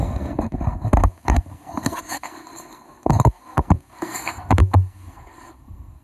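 Handling noise of a phone being fitted onto a spotting scope's eyepiece with a phone-scope adapter: low rubbing with a series of sharp knocks and clicks, the loudest between about one and four and a half seconds in.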